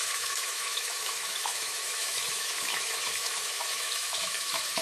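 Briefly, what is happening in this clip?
Chopped onions sizzling in hot oil in a pressure cooker, stirred with a wooden spatula.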